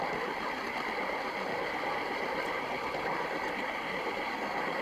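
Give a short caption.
OO gauge model train running on its track, a steady whir from its small electric motor and wheels, with a few sharp clicks.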